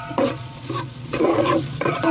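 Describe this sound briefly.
Metal spoon stirring and scraping chopped onion and garlic around a metal pot, clinking many times with a short ringing note. The onions and garlic sizzle softly in the oil underneath.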